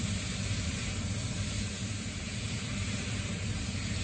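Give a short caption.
Chunks of chicken and onion sizzling steadily in a hot frying pan, over a low hum.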